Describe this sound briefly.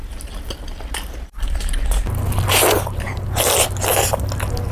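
Close-miked eating sounds: a person biting into and chewing food by the mouthful, with short sharp crunches. It comes in a run of short clips joined with abrupt cuts.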